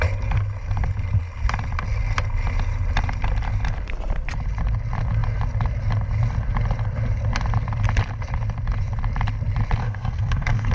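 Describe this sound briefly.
Gravel bike rolling over a rough dirt and stone trail: a steady low rumble with frequent sharp clicks and knocks from the tyres and bike jolting over loose rocks.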